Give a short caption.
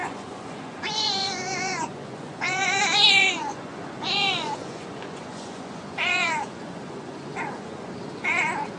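A stray cat meowing repeatedly in a sultry voice.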